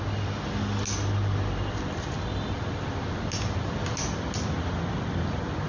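Bonsai pruning shears snipping through small branches: four sharp snips, the loudest about a second in, then three close together past the middle.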